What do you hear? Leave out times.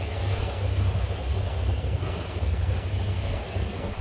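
Wind buffeting the microphone and water rushing past a moving wooden abra boat, over the boat's steady low engine drone.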